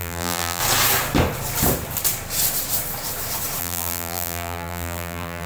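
Plywood panels being handled in a plywood repair shed: a scraping rush, then two sharp wooden knocks about half a second apart and a few lighter clicks, over a steady low hum.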